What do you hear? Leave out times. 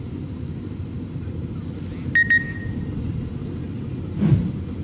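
Maxxi NDR 102L rice combine harvester running steadily while it cuts, a low rumble.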